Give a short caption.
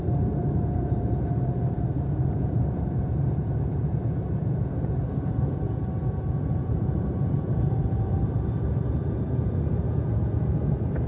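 Car driving on a wet road, heard from inside the cabin: a steady rumble of engine and tyre noise, with a faint whine that drifts slowly in pitch and a few light clicks.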